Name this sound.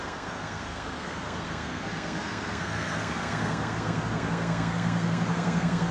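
traffic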